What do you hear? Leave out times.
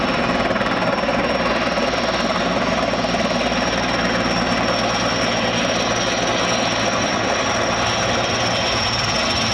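Helicopter running close by.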